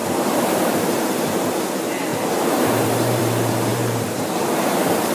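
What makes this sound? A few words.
rowing machine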